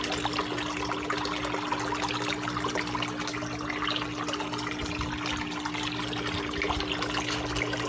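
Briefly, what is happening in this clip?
Aquarium water trickling over a steady low pump hum.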